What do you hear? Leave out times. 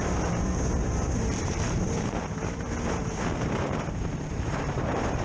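Polaris RZR XP 1000 side-by-side's engine running under throttle at trail speed, its pitch rising and falling as the driver works the throttle, with wind buffeting the microphone.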